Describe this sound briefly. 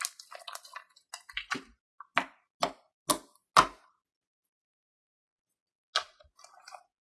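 Fingertips poking and pressing into thick, glossy slime, giving a string of sharp wet clicks and pops as air pockets burst, in irregular runs with short pauses.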